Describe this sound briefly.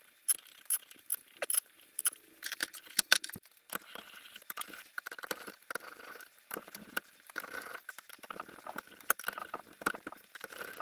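Steel head bolts clinking as they are dropped into and handled on the cylinder head of a Rotax two-stroke twin.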